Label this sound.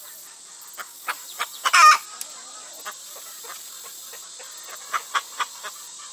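bird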